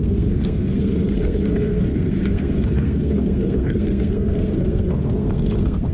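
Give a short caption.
Wind rushing over the microphone of a camera moving at about 15 mph along a gravel trail: a loud, steady, low rumble that does not let up.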